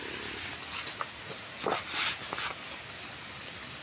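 A sharp knock about two seconds in, followed at once by a brief rustle, with a few lighter clicks before and after: a backpack being handled and hung on a bamboo post.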